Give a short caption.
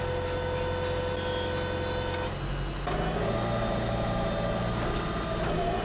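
Tractor engine running steadily under load while driving a disc mower, heard from inside the cab.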